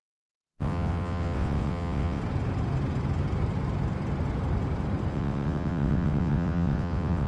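City street traffic: a steady hum of road noise that starts after about a second of silence, with a car driving past.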